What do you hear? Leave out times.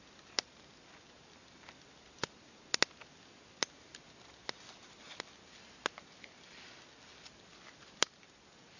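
Sharp, irregular clicks and taps, about nine in all, from a thin wooden stick and a piece of bark being handled. A faint rustle of handling runs between them.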